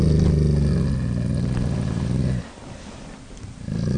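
A dog growling low and steadily. The growl breaks off about two and a half seconds in and starts again near the end. It is the dog's reaction to people outside.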